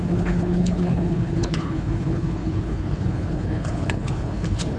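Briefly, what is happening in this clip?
Street ambience.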